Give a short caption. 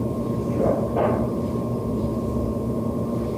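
Large multi-blade ceiling fan running.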